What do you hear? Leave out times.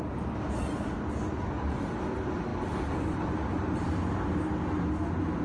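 MTR Island Line M-Train electric multiple unit heard from inside a passenger car, pulling away from a station and running through the tunnel.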